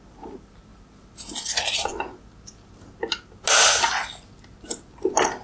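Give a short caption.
Sharp plastic clicks and scrapes as a pick pries a plastic retainer cap off the spring-loaded swivel pivot of an LED headlight projector.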